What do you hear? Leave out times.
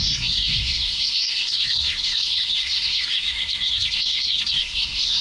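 A dense chorus of many small birds chirping and trilling without pause, over a low rumble of wind.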